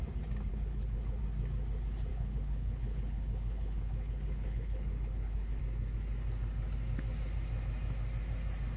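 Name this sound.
car engine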